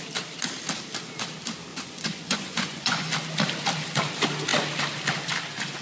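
Hoofbeats of a young filly being ridden at a quick gait on dirt and grass: an even run of sharp beats, about four a second.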